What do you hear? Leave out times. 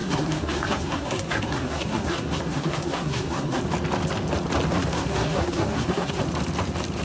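McCloskey J40 jaw crusher running under load, its engine giving a steady drone with a held tone, while broken concrete and rock rubble clatters through the machine and onto its conveyors.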